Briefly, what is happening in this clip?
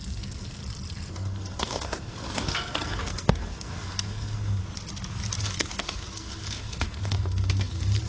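Dry sticks and leaves crackling and snapping as tangled brush is pulled from under a boat trailer, over the steady low hum of an idling truck engine.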